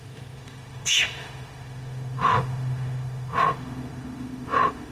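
A man's hard breathing under effort while pressing a heavy kettlebell overhead: four short, sharp exhales about a second apart, the first the loudest and hissiest. A faint steady low hum runs underneath.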